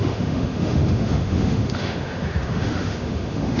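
Loud rumbling, hissing noise on a microphone, like wind buffeting it, that fills nearly four seconds and cuts off suddenly near the end.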